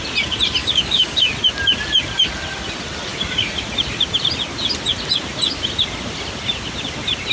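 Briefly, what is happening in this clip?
A flock of ducklings and young ducks peeping.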